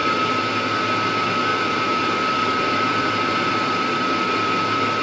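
Steady fan drone from a fume extractor and a mini laser engraving machine running together, with a constant high whine over it.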